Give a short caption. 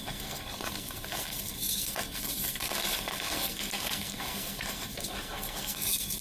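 Reformed gym chalk blocks crunching and crumbling as hands break and squeeze them into powder.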